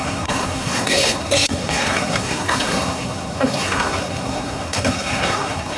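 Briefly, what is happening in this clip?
A steel spatula stirring and scraping in a pan of sizzling curry as fried vegetable pieces are mixed in, with scattered clicks of the spatula against the pan over a steady sizzle.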